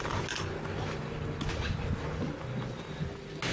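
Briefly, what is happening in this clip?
Footsteps and a few sharp knocks on a boat's companionway steps, going down into the cabin, over a steady low hum.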